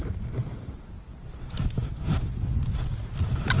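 Wind rumbling on the microphone, with a few faint knocks and rustles.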